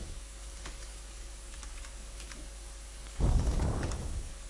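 Computer keyboard typing: faint, scattered key clicks. About three seconds in, a louder, muffled rush of noise lasts about a second.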